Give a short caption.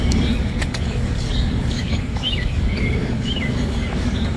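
Outdoor ambience: a steady low rumble with scattered short bird chirps over it.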